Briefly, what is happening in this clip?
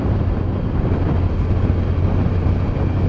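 Kawasaki Z900's inline-four engine running at steady cruising speed under wind rush.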